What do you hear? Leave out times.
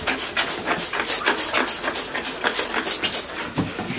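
Cloth wiping furniture polish across a wooden chest-of-drawers top.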